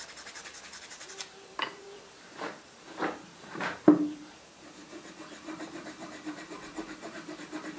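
Steel plane iron scraping and rubbing against the wooden bed of a handmade hand plane, with a few light knocks and a sharper one about four seconds in, then steady rubbing. The graphite rubbed onto the iron marks the high spots of the bed that still need paring flat.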